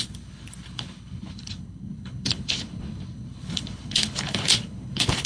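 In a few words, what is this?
plastic sleeve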